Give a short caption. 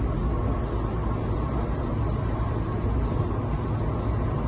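Interior sound of a 1990 Volvo 480 ES cruising steadily at motorway speed: an even low engine drone under road and tyre rumble.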